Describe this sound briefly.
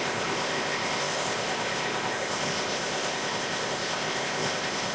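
Handheld propane torch burning with a steady, even hiss, its flame held on a cast aluminum joint to heat it for soldering with aluminum rod.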